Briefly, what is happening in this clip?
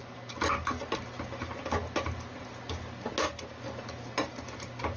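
Utensils knocking and clicking against a pot as steamed kabocha squash is tipped in and mashed.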